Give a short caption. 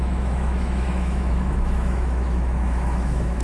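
Car interior noise while driving at low speed on a city street.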